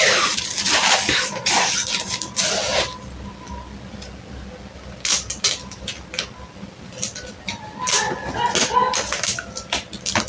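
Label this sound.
packing tape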